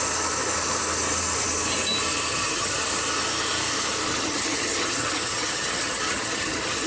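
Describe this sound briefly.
JG-400 electric meat band saw running and cutting through a large frozen block of meat and bone: a steady, continuous rasp of the blade over a low hum, without pause.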